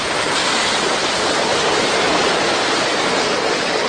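Sleds sliding fast over an icy, snow-covered road: a steady scraping hiss of the sled bottoms on the ice.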